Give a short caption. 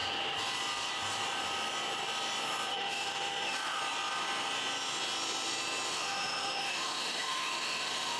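Old cast-iron table saw with an induction motor running at full speed with a steady high whine, its circular blade ripping lengthwise through a thick wooden beam as it is fed along the fence with a push stick.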